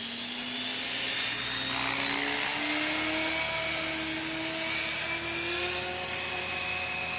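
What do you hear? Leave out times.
Gaui Hurricane 550 electric RC helicopter spooling up from rest.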